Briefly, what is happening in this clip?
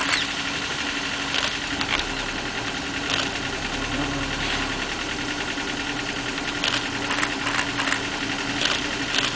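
Safari vehicle's engine idling steadily, with a dozen or so short sharp clicks scattered through it.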